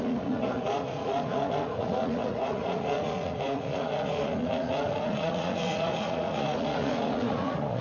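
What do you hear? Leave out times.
A car engine with a loud exhaust running and being revved up and down again and again, over crowd voices.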